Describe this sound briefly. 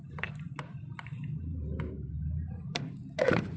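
Scattered light clicks, taps and scrapes from handling a small mortar and pestle and plastic containers.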